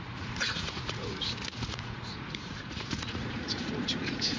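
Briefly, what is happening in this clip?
Live indoor-stadium ambience from a broadcast: a steady wash of room noise with faint distant voices and scattered sharp clicks.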